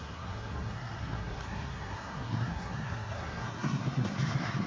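Steady outdoor din: a low, even hum under a broad rushing noise, with a brief voice-like sound near the end.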